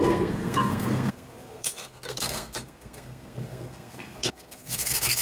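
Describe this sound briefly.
Light clicks and taps of parts being handled.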